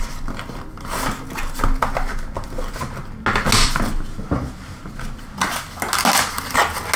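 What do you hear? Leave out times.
Cardboard trading-card box being opened and handled by hand: rustling, crinkling and scraping of cardboard and wrappers, with several sharp knocks scattered through.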